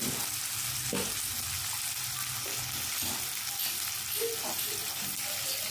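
Onion, tomato and green chillies sizzling steadily in hot oil in a wok, the masala frying just after turmeric and chilli powder have gone in. A single sharp tick sounds about a second in, with a few softer knocks after it.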